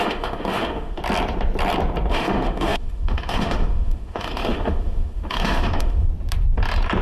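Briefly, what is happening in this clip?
Metal clicks and clinks of a 9/16-inch box-end wrench working a bolt on a truck's steel rack.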